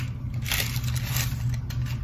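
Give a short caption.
Rustling and crinkling of paper and cardboard packaging as an item is handled and unwrapped.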